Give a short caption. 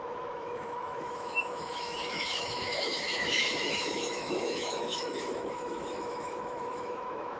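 Electric bike's hub motor whining steadily at cruising speed over wind and tyre noise.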